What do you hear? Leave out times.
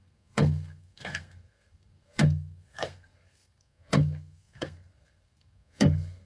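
A steady series of heavy, dull thuds like blows on something solid.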